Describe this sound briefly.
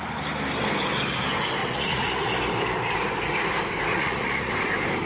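P-38 Lightning warbirds' twin Allison V-12 engines running hard as the fighters roll past at speed on the runway.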